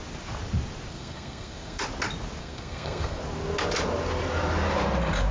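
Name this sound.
door lock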